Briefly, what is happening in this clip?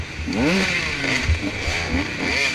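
Motocross dirt bike engine revving up and falling back over and over as the rider works through the gears on the track.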